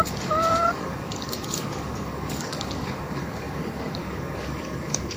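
A hen gives two short, steady-pitched calls in the first second, then soft scattered clicks and crunches of animals eating dry cat kibble from a bowl.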